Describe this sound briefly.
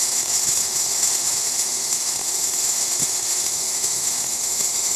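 MAG (gas metal arc) welding arc crackling in a steady, dense buzz as a fillet weld is run vertical-up, throwing spatter.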